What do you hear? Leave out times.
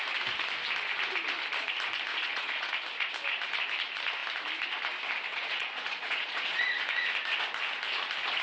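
Audience applauding steadily.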